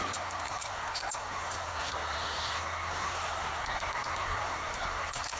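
Irregular sharp cracks and crunches of cooked crab shells being broken apart by hand and bitten, over a steady low background rumble.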